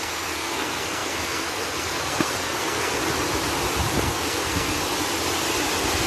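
Steady rush of water cascading over a small stone weir in a stream, growing a little louder about halfway through.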